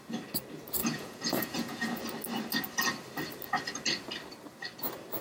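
Pencil writing on notebook paper: faint, scattered scratches and small ticks, with one sharper click about a second in.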